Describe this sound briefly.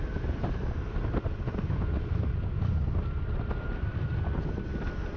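Honda Shadow cruiser's V-twin engine running on the move, with wind buffeting the camera microphone. A thin whine slowly drifts up and down in pitch over the engine's low rumble.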